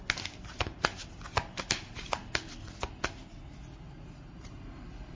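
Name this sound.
playing cards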